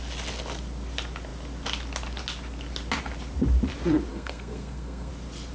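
Paper packet of dried seaweed crinkling as the brittle pieces are shaken out into a glass bowl and some put back, with scattered light clicks and crackles and a soft knock a little past halfway.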